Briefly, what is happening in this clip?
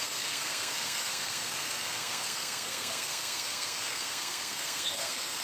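Heavy monsoon rain pouring down on a road, a steady loud hiss.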